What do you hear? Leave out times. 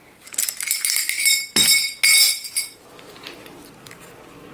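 Small metal bell on a bird's rope perch clinking and ringing as it is handled and cut off with diagonal cutters.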